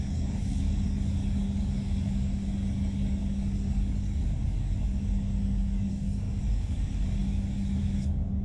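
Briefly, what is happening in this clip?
Gravity-feed spray gun hissing with compressed air as it sprays paint, over the steady hum and rumble of the spray booth's fans.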